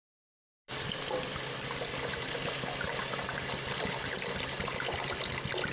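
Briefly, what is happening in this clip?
Water poured in a steady stream from a kettle into a pot of sautéed shrimp, splashing and trickling.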